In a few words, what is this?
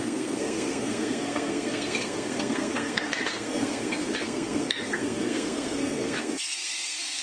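blacksmith hammer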